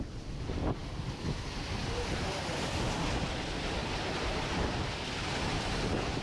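Wind buffeting the microphone with a heavy low rumble, over a steady rush of ocean surf.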